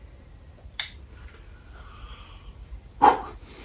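A pocket lighter struck once with a single sharp click about a second in, lighting a flame to burn a playing card; otherwise quiet room tone, with a short louder sound just before the end.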